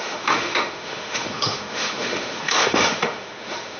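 Cam-driven pushrods and return springs of a homemade spool-valve gear clicking and clinking as the shaft turns: a pair of sharp metallic clicks about half a second in and a cluster of three nearly three seconds in.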